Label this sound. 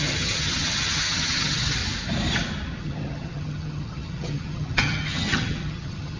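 hiss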